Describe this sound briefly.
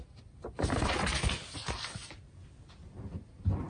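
Paper operator's manual being handled and opened.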